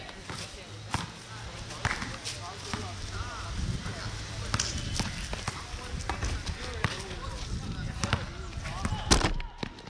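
A basketball bouncing on a hard court in irregular bounces, the loudest thump just before the end, with voices in the background.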